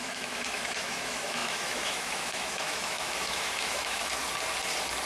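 A pair of model Alco road-switcher diesel locomotives running along the yard track: a steady rumbling hiss with scattered light clicks.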